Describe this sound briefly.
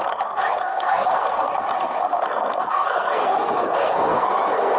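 Traxxas Stampede 4x4 RC truck driving, its electric motor and drivetrain whining over tyre noise on rough asphalt and gravel, heard from the cab.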